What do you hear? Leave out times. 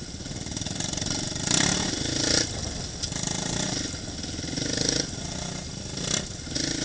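Dirt bike engine running at trail speed over rough, rocky ground, its sound swelling and easing, with rattling throughout.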